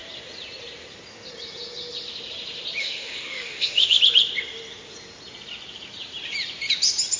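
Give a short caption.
Songbirds singing.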